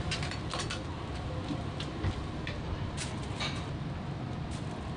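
Metal ladle and tongs clanking and scraping against a large wok as noodles are stir-fried, about a dozen irregular knocks over a steady low rumble.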